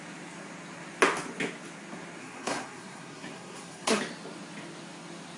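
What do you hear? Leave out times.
A baby knocking a metal spoon against a plastic high-chair tray.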